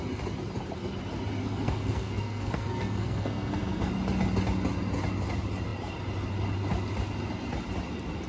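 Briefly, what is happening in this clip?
A diesel-hauled train passing on the track.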